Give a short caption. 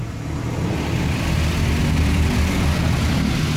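An automatic car wash's high-pressure rinse spraying water over the vehicle, heard from inside the cabin.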